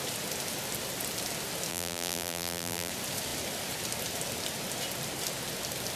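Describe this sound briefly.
Heavy rain pouring steadily, with many sharp ticks of drops striking nearby surfaces.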